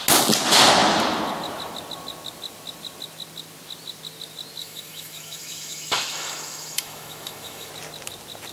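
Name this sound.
revolver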